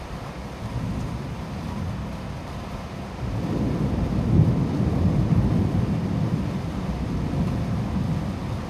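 Heavy downpour hissing steadily. A long, low rumble of thunder swells in about three and a half seconds in, is loudest near the middle, and trails off over several seconds.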